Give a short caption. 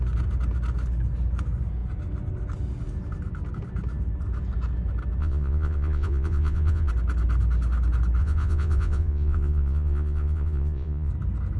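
Alcohol-dampened cotton swab scrubbing old, crusty factory thermal paste off a chip on a TV mainboard: rapid, continuous scratching strokes over a steady low hum.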